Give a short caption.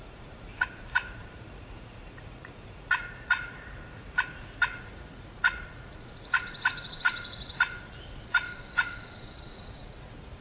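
Wild turkey calling: short, sharp clucks and cutts in irregular runs.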